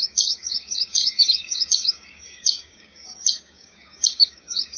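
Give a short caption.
Zitting cisticola singing.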